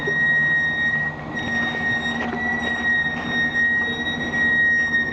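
Truck-mounted crane running while it holds a lifted aircraft radial engine: a steady engine drone with a constant high whine over it, and a few faint knocks.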